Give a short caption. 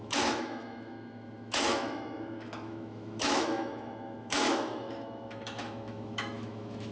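Hammer blows on a rounded-end setting tool, driving a flute groove into thin sheet metal.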